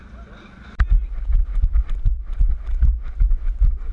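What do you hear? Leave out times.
Jogging footfalls jolting a head-mounted camera.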